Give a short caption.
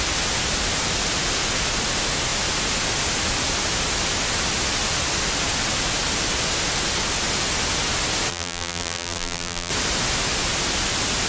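Steady hiss of recording noise, brighter at the high end, with no other sound over it.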